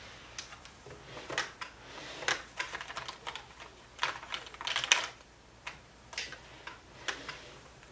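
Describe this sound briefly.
Plastic makeup compacts, tubes and containers clicking and clattering against each other and a plastic storage basket as they are rummaged through, in uneven runs of sharp clicks.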